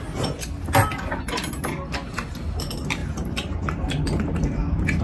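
Metal chopsticks and a spoon clinking against a pan and bowls while two people eat: two sharp clinks about a second apart at the start, then lighter, irregular taps and clicks.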